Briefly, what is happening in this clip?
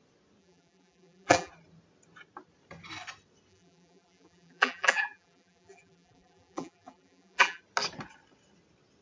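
Clicks and knocks of a plastic toy train's parts and small metal screws being handled and set down on a table.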